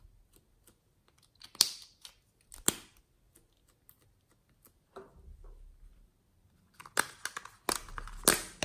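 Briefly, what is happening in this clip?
Hard plastic being handled and pried apart: highlighter markers and a small plastic box clicking, cracking and snapping. There are a few sharp clicks.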